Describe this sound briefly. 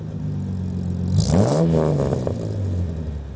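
Ford Ranger 3.0-litre V6 running through a true dual exhaust with a crossover and Cherry Bomb mufflers, idling and being revved.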